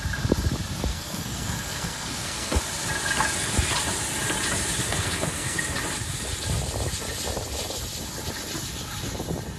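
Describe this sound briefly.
GWR 5101-class large prairie tank engine No. 5199 running slowly past, its steam hissing loudest as it draws level, over a low rumble of the moving engine.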